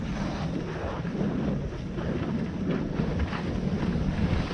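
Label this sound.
skis on snow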